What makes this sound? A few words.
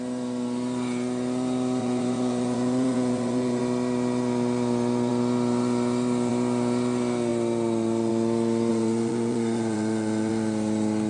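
snowmobile engine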